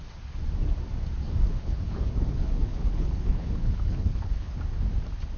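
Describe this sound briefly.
Wind buffeting the microphone.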